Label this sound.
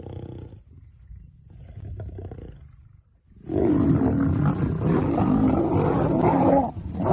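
lion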